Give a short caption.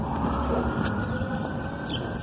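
A distant emergency vehicle siren wailing.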